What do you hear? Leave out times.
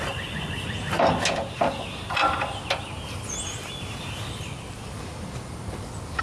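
Several sharp knocks and clanks from a cant hook levering a heavy pine log and from work at the sawmill's steel frame, over quiet outdoor ambience with birds chirping.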